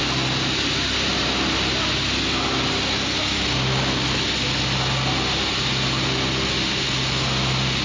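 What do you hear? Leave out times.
Double-spindle multi-blade ripsaw with 355 mm circular blades running and ripping a timber into boards.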